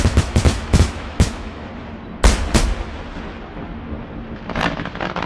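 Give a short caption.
Aerial fireworks.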